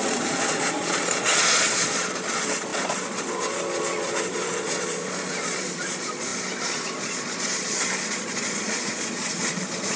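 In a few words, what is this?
gas torch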